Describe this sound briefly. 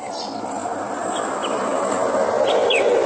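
Short high chirps, scattered and falling in pitch, typical of yellow-vented bulbul nestlings begging.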